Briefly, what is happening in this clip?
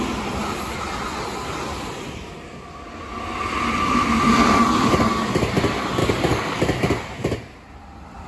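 Meitetsu electric trains passing at speed: motor whine and rumbling wheel noise swelling and fading in three waves.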